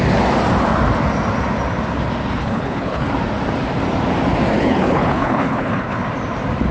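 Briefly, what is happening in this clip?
Road traffic: cars driving past one after another on a village street, each passing swelling and fading.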